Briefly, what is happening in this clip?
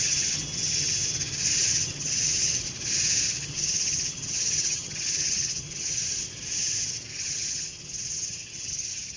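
Evening chorus of insects.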